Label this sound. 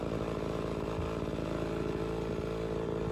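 chainsaw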